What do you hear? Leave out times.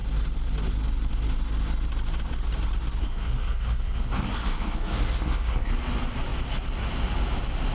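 Cabin sound of a moving road vehicle: a loud, deep engine rumble with road noise, the engine note rising and falling as it drives.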